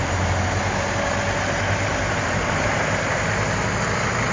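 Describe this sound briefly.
Diesel engine of a Sakai TS150 pneumatic-tyre road roller running steadily close by as it compacts fresh asphalt.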